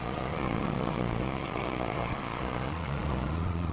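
Motorcycle engine running steadily as the bike rides a rough dirt track, a constant low drone under a wash of wind and road noise.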